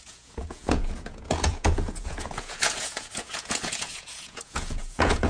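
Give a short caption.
Plastic wrapping being torn and crinkled as a box of 2020 Panini Elite Extra Edition baseball cards is unwrapped and its packs are pulled out and ripped open. Irregular rips and rustles throughout, with small knocks of packs and cards being handled.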